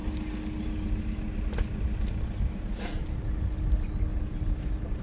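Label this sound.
rumble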